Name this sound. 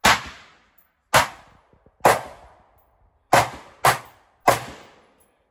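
rifle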